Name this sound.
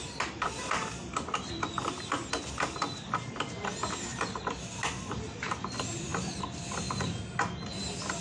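ratchet wrench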